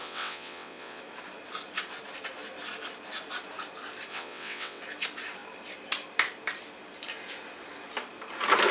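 Dried thyme being rubbed and crumbled between the palms: a steady crackly rustle of many small dry crackles, with a louder burst of noise near the end.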